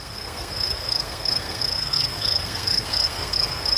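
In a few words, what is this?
insect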